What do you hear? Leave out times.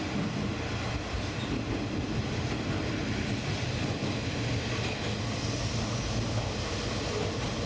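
A diesel train running along the track: a steady rumble of wheels on rails with scattered short clicks.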